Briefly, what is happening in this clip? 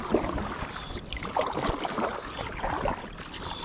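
Kayak paddle strokes: the paddle blades dipping and pulling through calm sea water, with repeated swishing splashes and water running along the plastic hull.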